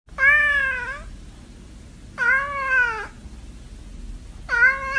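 Domestic cat meowing: three drawn-out meows about two seconds apart, each rising and then falling in pitch.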